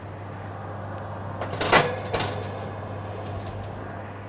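Metal baking tray being slid onto an oven rack, with one sharp metallic clank about halfway through and a lighter knock just after, over a steady low hum.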